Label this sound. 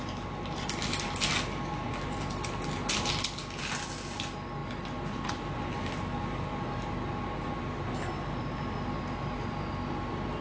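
handling noise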